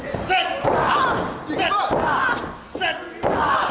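People shouting in a large hall, with several thuds and slaps on the wrestling ring's mat.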